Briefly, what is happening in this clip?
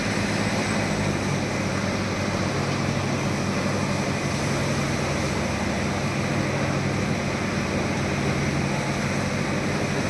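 Tractor diesel engine running steadily under load while it hydraulically tips a trolley-load of sugar cane, over a dense, even machinery din. The engine's pitch wavers slightly now and then.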